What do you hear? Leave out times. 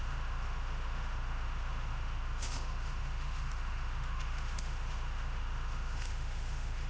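An engine running steadily at idle under everything.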